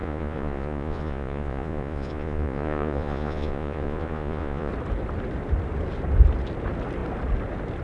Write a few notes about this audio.
two hydrophones burried in dunes sand. windy day.